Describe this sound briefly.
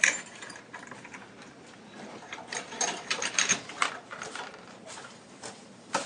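Metal clicking and clanking in several bursts as a PTO drive shaft's yoke, with its spring-loaded locking collar pulled back, is worked onto a tractor's splined PTO shaft; a chain on the shaft jangles.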